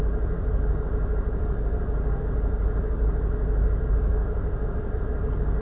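Steady low rumble of a running engine, with a faint steady hum above it.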